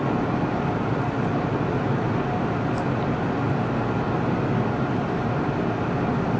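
Steady, unchanging background hum and hiss of room tone, with no distinct events.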